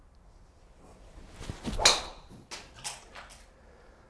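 A driver swung at a teed golf ball: a rising swish of the clubhead, then a sharp crack as the driver face strikes the ball about two seconds in. A few fainter clicks follow.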